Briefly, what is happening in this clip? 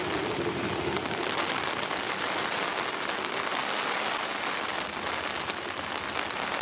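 Steady rushing noise of a train running at speed on the track.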